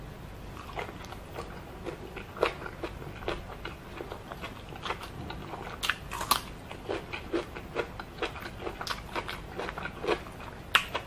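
A person chewing a mouthful of green papaya salad close to the microphone: irregular wet crunches and mouth clicks begin about half a second in. They are faint overall, with sharper crunches now and then.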